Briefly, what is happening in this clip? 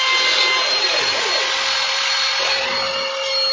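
Compact trim router running at full speed with a steady high whine, routing a recess into the edge of a laminated board.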